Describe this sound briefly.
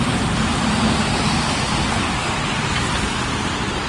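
Steady highway traffic: cars and trucks passing in a continuous rush of tyre and engine noise.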